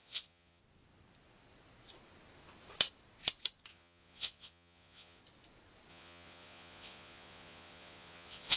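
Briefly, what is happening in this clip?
Irregular sharp metallic clicks and taps as small steel parts of an Adler MB250 gearbox (the shift drum with its fork and shaft) are handled and fitted together by hand.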